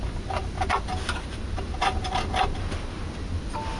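Steel divider point scratching a scribe line into a mild steel plate through permanent marker: a few short, sharp scratches and ticks with gaps between them.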